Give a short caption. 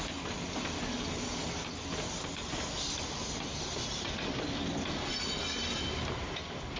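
Two BB 67400-family diesel-electric locomotives hauling a loaded steel-coil freight train.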